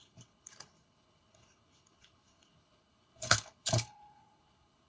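Corner paper punch pressed down through paper and released: two sharp clacks under half a second apart, the second with a brief metallic ring. Faint rustles of paper being positioned come before.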